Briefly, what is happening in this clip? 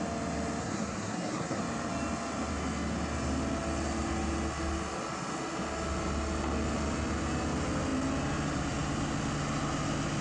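Diesel engines of a Kobelco excavator and a HAMM single-drum soil compactor running steadily, a constant deep drone.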